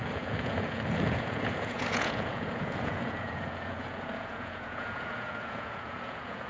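Electric unicycle rolling over packed snow: a steady hiss of tyre noise and wind on the microphone. A faint whine falls slowly in pitch through the middle, and there is one short click about two seconds in.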